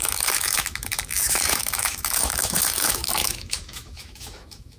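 Foil wrapper of a Topps baseball card pack crinkling and tearing as it is peeled open by hand. The crackling is dense for about three and a half seconds, then dies down to a few faint rustles.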